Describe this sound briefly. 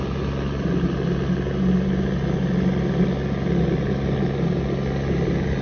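Diesel tractor engines labouring under heavy load as a John Deere 5210 and another tractor pull against each other in a tug of war. The sound is a steady deep drone.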